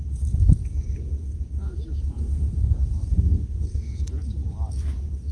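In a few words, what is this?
wind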